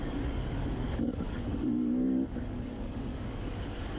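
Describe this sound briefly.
KTM EXC 300 two-stroke enduro engine revving.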